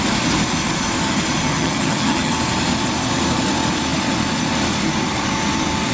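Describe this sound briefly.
Light turbine helicopter with a fenestron tail rotor flying close by at low height: steady rotor and engine noise with a thin steady whine above it.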